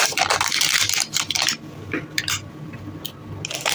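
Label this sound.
paper rustling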